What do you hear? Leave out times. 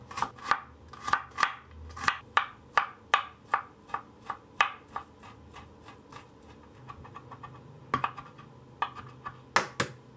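Kitchen knife slicing carrot on a wooden cutting board, each cut a sharp knock on the board.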